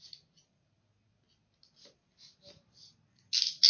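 A snap-off utility knife slitting the seal stickers on a cardboard phone box: a few faint, short scratchy strokes, then two louder scraping rasps near the end.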